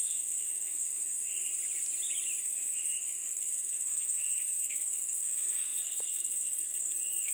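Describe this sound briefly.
Steady high-pitched drone of a tropical insect chorus, continuous and even throughout, with scattered faint short chirps.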